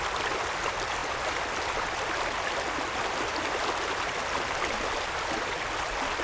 台東市東海濕地公園 - The sound of water
The sound of water, Zoom H6 M/S, Rode NT4